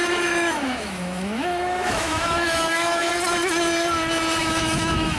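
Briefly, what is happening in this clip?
Engine of a Delta Force CMB 91RS radio-controlled racing catamaran, running hard at high revs with a high-pitched whine.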